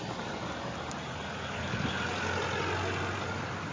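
Road traffic: a passing vehicle's engine drone over general street noise, growing louder about two seconds in and easing off near the end.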